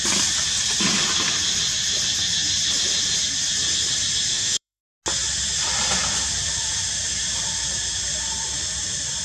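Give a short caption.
Steady high-pitched hissing drone of forest ambience.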